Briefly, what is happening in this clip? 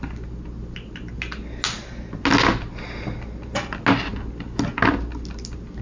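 Irregular light clicks and taps of felt-tip markers and hands being handled on a tabletop.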